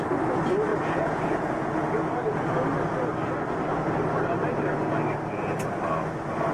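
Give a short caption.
Steady engine and road noise inside a semi-truck cab on a wet highway, with an indistinct voice from the cab radio underneath.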